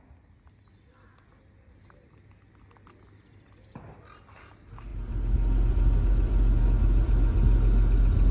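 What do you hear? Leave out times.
Jaguar XJ6 4.2's straight-six engine idling steadily at the exhaust.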